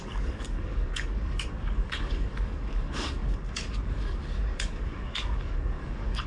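Open-mouthed chewing of crispy deep-fried pork belly: irregular sharp crunching clicks, about two a second, over a low steady hum.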